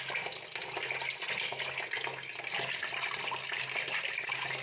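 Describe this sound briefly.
Steady running water with a low hum underneath.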